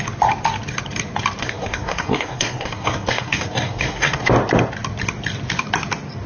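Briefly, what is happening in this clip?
Metal utensil beating raw eggs in a bowl, a quick steady run of clicks as it strikes the bowl, with a few louder knocks.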